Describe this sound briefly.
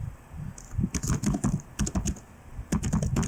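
Typing on a computer keyboard: quick runs of keystrokes.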